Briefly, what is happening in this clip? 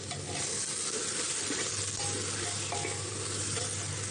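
Steel spoon stirring boiled kidney beans through thick masala in an aluminium pressure cooker, scraping and clicking against the pot in several quick clusters, while the masala sizzles. The beans are frying in the masala with no water added yet.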